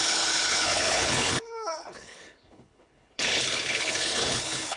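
Bosch cordless drill boring into a metal rail in two bursts. The motor runs for about two seconds, its pitch sagging under load, then winds down. After a pause of about two seconds it runs again for about a second and a half and spins down.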